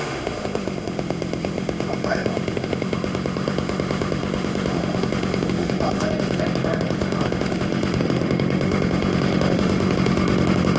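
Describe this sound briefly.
Stihl 011 AV two-stroke chainsaw on a test run.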